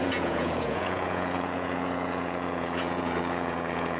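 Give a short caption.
Deutz tractor diesel engine running steadily under load while pulling a disc stubble cultivator, heard from inside the cab with the rear window propped open.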